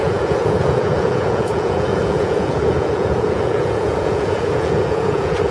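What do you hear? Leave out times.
A steam-hauled train of passenger coaches rolling slowly, with a steady rumble and hum that do not change.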